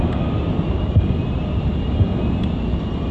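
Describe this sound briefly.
Jet engines of a British Airways Boeing 787 Dreamliner, Rolls-Royce Trent 1000 turbofans, at climb power after takeoff, a steady roar that slowly fades as the airliner climbs away.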